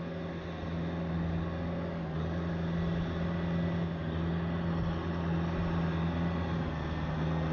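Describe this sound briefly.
Kubota M6040 tractor's diesel engine running steadily under load while hauling through mud, growing steadily louder as it comes closer.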